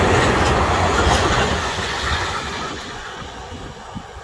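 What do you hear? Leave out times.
Electric freight train, a Bombardier TRAXX Class 186 locomotive hauling a rake of tank wagons, passing close by at speed. Its wheels rumble and clatter on the rails.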